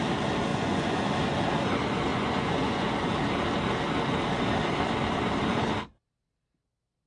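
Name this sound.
gas torch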